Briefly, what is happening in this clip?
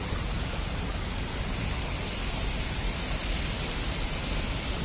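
Steady rushing of water spilling over the edge of a flooded dam road and cascading down the spillway's stepped face.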